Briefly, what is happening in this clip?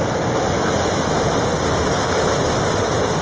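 Steady rushing of running water, an even noise that does not change.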